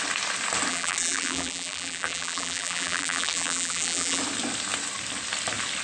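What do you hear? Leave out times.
Chopped onions and green capsicum sizzling in hot oil in a steel kadai.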